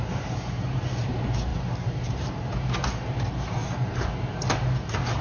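A small screwdriver turning out a laptop screw with scattered light clicks, then the laptop's optical drive scraping as it slides out of its bay near the end, over a steady low hum.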